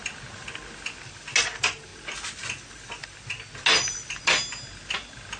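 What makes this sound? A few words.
ticking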